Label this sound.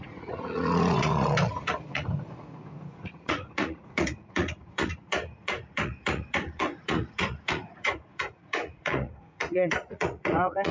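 hammer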